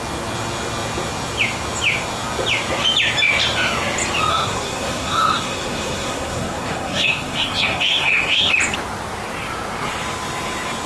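Birds chirping: a run of quick, short chirps from about one and a half to four and a half seconds in, then a louder flurry of chirps around seven and a half to eight and a half seconds in.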